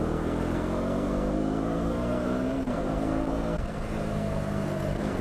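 KTM Duke 200's single-cylinder engine pulling the bike along under acceleration. Its pitch rises for about three seconds, drops suddenly at a gear change, then holds steady.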